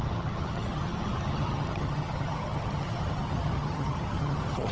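Steady low outdoor rumble with no distinct events, only a faint tick about two seconds in.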